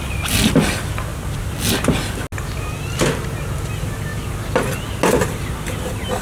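Cleaver chopping soaked glass noodles on a wooden chopping block: several separate chops at uneven intervals, the loudest a little past the middle.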